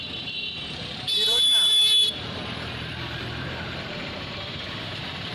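A vehicle horn sounds once, a loud high blare about a second long that starts and stops abruptly, over a steady background of road traffic noise.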